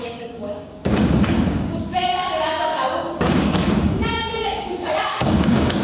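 Three heavy thuds on a stage, about a second in, halfway through and near the end, each with a dull, low rumble lasting about a second, over actors' voices.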